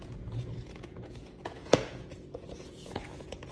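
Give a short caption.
Cardboard box of a tablet case being opened by hand: rustling and tearing of the packaging seal, with a few sharp taps and clicks.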